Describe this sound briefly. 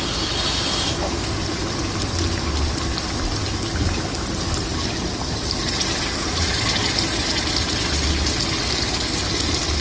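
Red lentils sizzling in hot oil in a frying pan as they are stirred with a wooden spatula.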